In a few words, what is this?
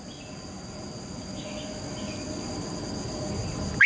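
bulbul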